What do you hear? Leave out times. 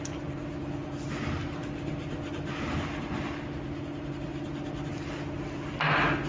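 A coloured pencil scratching faintly on paper.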